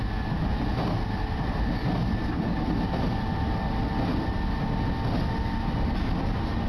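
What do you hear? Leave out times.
Electric passenger train running at speed, heard from inside the car: a steady rumble of wheels on the rails, with faint whining tones that slowly rise and fall in pitch.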